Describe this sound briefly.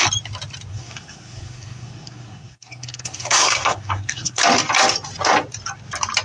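Clicks, snaps and rattles of wires, connectors and plastic parts being pulled out of a CRT TV's chassis by hand.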